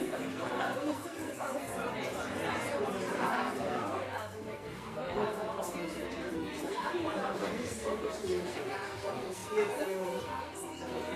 cafe cafetino, old town, Ljubljana - streams ... passers by, radio, words, reflections, times
sitting by the window, looking outside, inner and outer through words, voices, short radio with my phone and radio aporee
Ljubljana, Slovenia